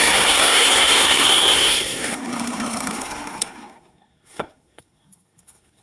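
Drill press cutting a 1-inch plug cutter into 3/4-inch pine at 1600 RPM: a loud cutting noise for about two and a half seconds, then a quieter running sound that stops about three and a half seconds in. A single sharp click follows about a second later.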